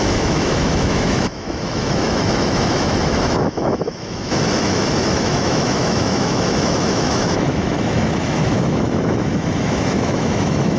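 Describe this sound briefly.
Ocean surf breaking on a sandy beach: a steady, loud rush of waves, mixed with wind buffeting the microphone, briefly dropping away a couple of times.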